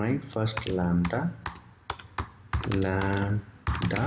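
Computer keyboard keys clicking as text is typed: a scatter of separate keystrokes, most of them in a cluster around the middle, between stretches of speech.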